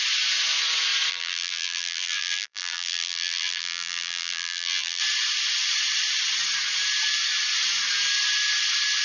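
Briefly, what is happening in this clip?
Bench drill press running, a steady hiss, as it drills a row of holes in plywood.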